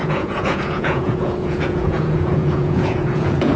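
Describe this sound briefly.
Bullmastiff puppy panting in a run of quick, irregular breaths, over a steady low hum.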